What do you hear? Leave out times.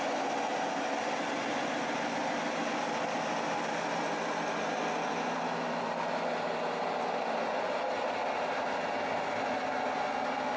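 Radio-controlled scale model truck driving slowly under load, giving a steady whirring drone with no distinct knocks or changes.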